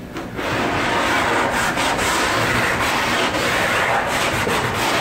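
Gray Scotch-Brite pad, wet with scuffing gel and water, being rubbed by hand over a car's painted body panel: a steady scrubbing that starts about half a second in. The paint is being scuffed to prepare the panel for painting.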